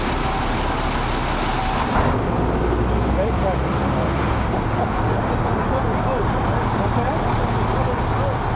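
City street ambience: steady traffic noise with a low engine hum and faint voices, fading out at the end.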